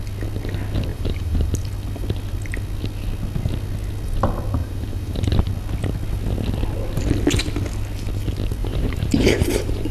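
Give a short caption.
Close-up eating sounds: a person biting into and chewing a saucy grilled chicken drumstick, with soft wet mouth noises and scattered smacks and clicks. A low steady hum runs underneath.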